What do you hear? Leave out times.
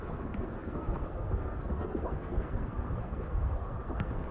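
Running water of a small, shallow stream, picked up through a GoPro's waterproof housing at and below the surface.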